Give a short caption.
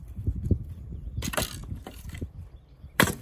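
Dry branches and twigs snapping and rustling as they are handled and broken by hand, with a few sharp cracks.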